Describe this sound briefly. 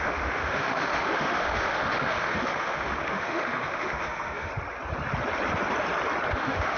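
Small lake waves lapping and splashing around a drifting canoe and along the rocky shore.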